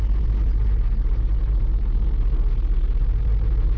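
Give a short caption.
Steady low rumble of a truck's engine and road noise heard inside the cab while driving at highway speed.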